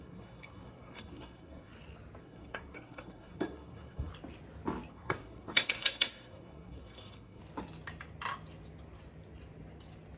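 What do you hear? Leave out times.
Metal spoon clinking and scraping against a steel plate and a glass bowl while gol gappa are filled.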